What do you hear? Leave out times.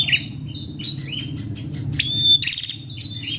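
Female prenjak calling.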